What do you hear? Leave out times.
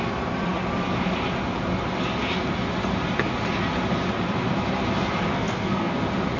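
A train crossing the steel bridge overhead, heard from below: a steady rumble with a low, even hum.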